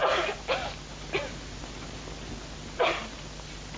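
A girl coughing in short bursts: three coughs close together in the first second and a half, then one more about three seconds in. The coughing is that of a girl who is seriously ill.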